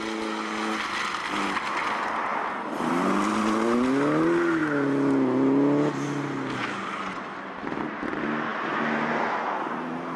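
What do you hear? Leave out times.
Small Honda S-series sports car's high-revving four-cylinder engine, revved up and dropped back again and again as it is driven hard through tight turns, with tyres squealing in the corners.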